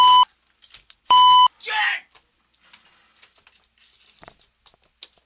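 Two loud, identical high beeps, each about a third of a second long, cutting in between bursts of shouting: censor bleeps laid over the yelling. After them only faint knocks and rustles.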